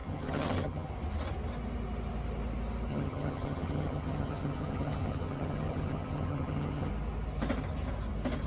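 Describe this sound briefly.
Scania N270UD double-decker bus's nine-litre five-cylinder diesel running steadily under way, heard from inside on the upper deck as a low drone. Short knocks and rattles come through a few times.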